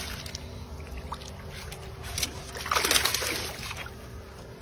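Water splashing at the surface as a hooked bass thrashes beside the boat, loudest for about a second around three seconds in, over a steady low rumble.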